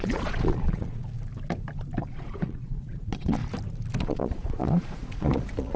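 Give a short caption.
Water lapping and slapping irregularly against the hull of a small drifting fishing boat, over a low steady background rumble.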